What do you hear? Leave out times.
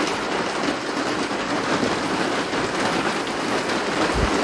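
Steady rain falling, an even hiss with no break.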